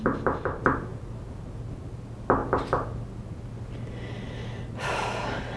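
Knuckles knocking on a hotel room door: four quick raps, a pause of about a second and a half, then three more. A short soft noise follows near the end.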